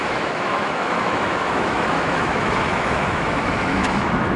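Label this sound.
jet engine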